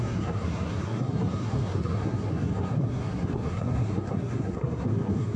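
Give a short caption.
Motorcycle riding at street speed in traffic, its engine and the road and wind noise making a steady mix on the bike-mounted camera, with a thin steady whine throughout.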